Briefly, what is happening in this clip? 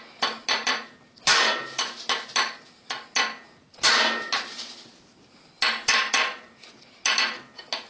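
A fairly large hammer striking a steel bar braced under a seized piston in a Ford flathead V8 block.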